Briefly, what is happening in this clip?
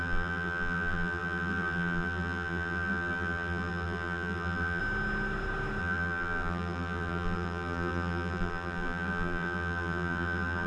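McDonnell Douglas MD 500C (Hughes 369HS) helicopter heard from inside its cockpit in low flight: the turbine's steady high whine over an evenly pulsing low drone from the main rotor, loud and unchanging.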